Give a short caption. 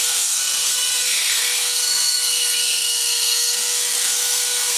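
Handheld spiral saw (RotoZip-type rotary cutout tool) cutting through drywall to open an electrical box: a steady high-pitched whine over a grinding noise, the pitch sagging slightly a couple of times as the bit bites.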